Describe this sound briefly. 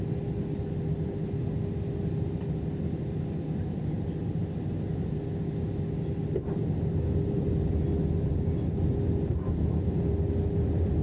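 Jet airliner cabin noise heard from a window seat over the wing on the descent to land: the steady rush of engines and airflow.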